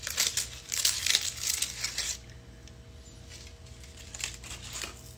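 Gold foil chocolate wrapper crinkling as it is peeled off by hand, a dense crackle for about three seconds, then only a couple of faint crinkles.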